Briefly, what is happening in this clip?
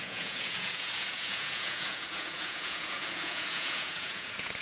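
LEGO train running on plastic track.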